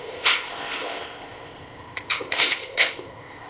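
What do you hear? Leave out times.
Clear packing tape being pulled from the roll and pressed down along pine boards, in about five short ripping bursts.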